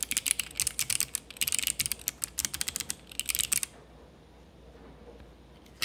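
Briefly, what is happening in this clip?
Typing on Kailh Box Jade clicky switches in a Let's Split keyboard with translucent ABS DSA keycaps: fast, crisp, loud clicks in runs broken by a few short pauses.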